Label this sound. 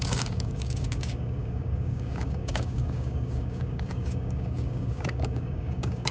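booster pack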